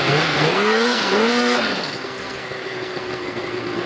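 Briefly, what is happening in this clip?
Snowmobile engine under a rider's throttle.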